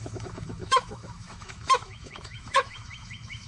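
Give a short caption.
Chickens calling.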